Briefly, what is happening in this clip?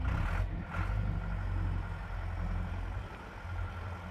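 John Deere 410G backhoe loader's turbocharged diesel engine running, its note swelling in several bursts as the loader hydraulics lift and lower the front bucket.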